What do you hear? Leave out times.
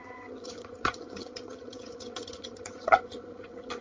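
Scattered small clicks of a plastic wire connector and a film capacitor being handled.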